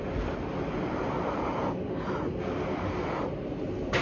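A person blowing by mouth onto wet pour paint, a breathy rush of air pushing the paint out across the canvas: one long blow, then two shorter ones near the end.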